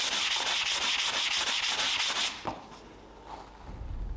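Abrasive sanding sponge scrubbed rapidly back and forth over the metal leg of an old hand-forged drawing compass, cleaning off rust, in quick even strokes. The strokes stop about two and a half seconds in.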